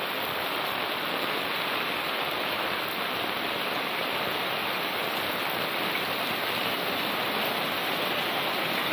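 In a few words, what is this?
rain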